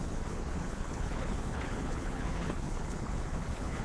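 Loud, steady low rumble of wind and road noise from a car driving at highway speed, with wind buffeting the microphone.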